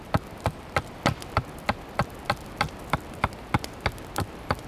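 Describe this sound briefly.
Quick, regular strokes of a small blade against a wooden stave being shaped into a bow.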